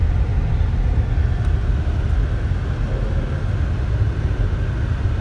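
Steady low rumble of a car's engine and tyres on the road, heard from inside the cabin of a slowly moving car.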